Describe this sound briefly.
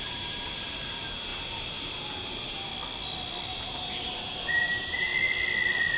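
Steady chorus of insects, a continuous high-pitched trilling drone.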